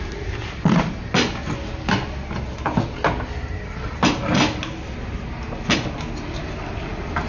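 Hard plastic parts of a solar LED lamp knocking and clattering as the LED board and battery pack are handled and fitted into the lamp housing: about eight sharp knocks, the loudest about half a second in.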